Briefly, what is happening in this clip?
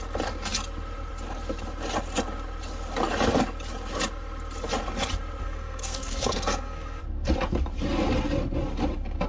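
Honda Element's four-cylinder engine idling steadily while snow and ice are scraped off the car in many short strokes.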